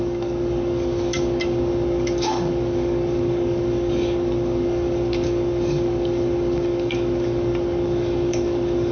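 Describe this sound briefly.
Welsh corgi licking an empty food bowl long after the food is gone: the tongue and muzzle knock and scrape against the bowl in scattered clicks.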